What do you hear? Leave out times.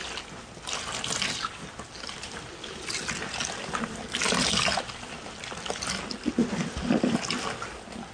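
Soaked grout sponges squeezed and wrung in a tub of suds: irregular wet squelching and crunchy crackling of the foam and sponges, with water trickling and dripping back into the tub.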